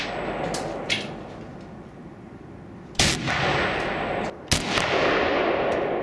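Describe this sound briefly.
Dragunov SVD sniper rifle firing 7.62×54R rounds.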